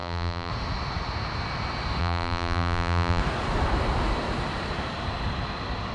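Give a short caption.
Boeing 757's jet engines running at taxi power.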